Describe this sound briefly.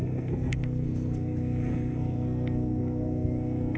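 Boat's outboard motor idling at a steady pitch, with a few light knocks from handling in the boat.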